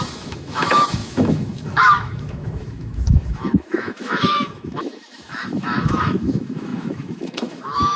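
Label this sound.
animal calls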